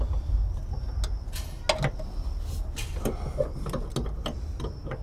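Hand work on fuel-line fittings: scattered small clicks and light metal taps at irregular intervals, over a low steady rumble.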